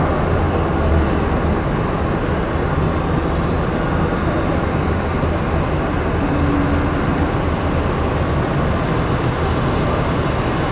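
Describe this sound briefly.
Airbus A380's four Engine Alliance GP7200 turbofans running at high thrust as the jet rolls down the runway.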